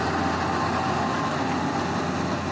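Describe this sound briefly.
Heavy mining dump truck's diesel engine running.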